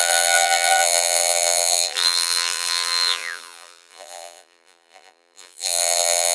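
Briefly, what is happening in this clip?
Milling machine end mill cutting into an aluminium motorcycle crankcase, a steady mechanical noise with several high steady tones. It breaks off sharply a few times.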